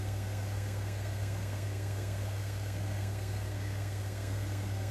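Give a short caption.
A steady low hum from a motor or appliance, the loudest sound, over the bubbling of a pot of water at a rolling boil.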